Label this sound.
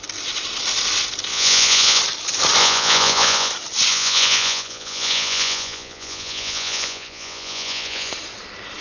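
skis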